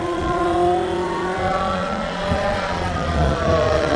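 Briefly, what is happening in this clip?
RC Phoenix Edge 540 model aerobatic plane's engine, through a can muffler, running in flight. Its pitch sweeps up and down several times as the plane throttles and passes overhead.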